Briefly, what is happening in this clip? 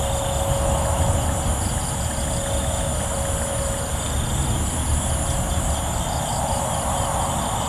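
Night insect chorus: crickets trilling steadily in several high pitches, with a low rumble underneath.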